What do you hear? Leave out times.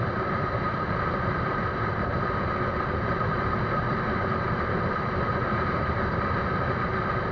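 Steady engine drone that holds even throughout, with a few constant high tones over a low rumble.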